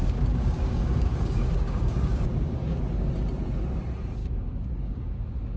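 Steady road noise heard inside a moving car: low tyre and engine rumble with a hiss of tyres on wet asphalt. The hiss drops away in two steps, about two and four seconds in.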